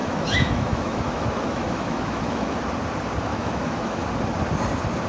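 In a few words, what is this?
background noise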